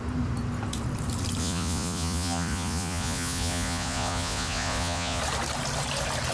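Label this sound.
water tap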